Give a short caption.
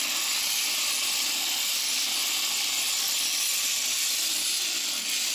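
Zipline trolley's pulleys rolling along the steel cable.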